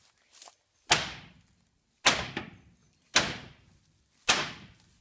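Loud hammer blows, four heavy strikes about a second apart, each ringing out briefly, with a couple of lighter knocks near the start.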